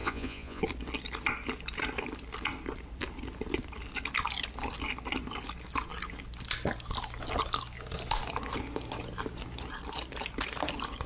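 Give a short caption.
Close-miked chewing of candy.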